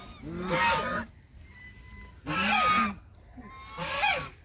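Large white domestic waterfowl in a pen calling: three separate calls, each under a second long, the middle one the loudest.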